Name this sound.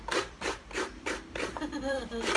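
coconut grater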